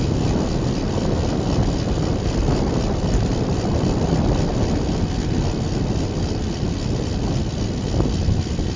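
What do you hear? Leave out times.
Steady wind rumble on a bike-mounted camera's microphone from a bicycle riding at about 16 mph on a wet road, mixed with the hiss of the tyres on the wet pavement.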